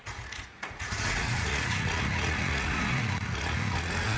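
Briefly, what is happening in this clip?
Motorcycle engine started without the key, its black-and-white ignition wire disconnected.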